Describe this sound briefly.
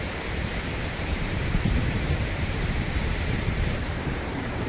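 Steady rushing noise of flowing river water, with wind gusting on the microphone.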